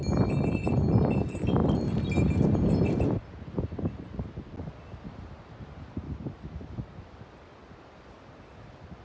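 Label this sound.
horse bells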